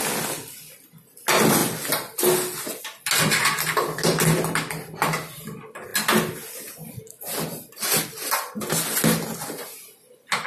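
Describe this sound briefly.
Irregular clicks, knocks and rustling of close handling as a locker is unlocked with a key and its door is opened and closed, with a few brief quiet gaps.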